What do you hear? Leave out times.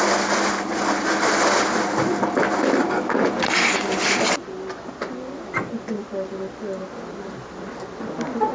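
Rustling and crinkling of a plastic bag and the contents of a fabric holdall being rummaged through.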